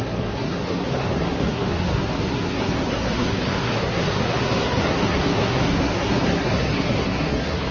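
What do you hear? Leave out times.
Ocean surf breaking below the pier, a steady rush of waves.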